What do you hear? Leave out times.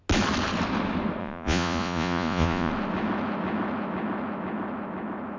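A coin settles with a metallic ring on a wooden table.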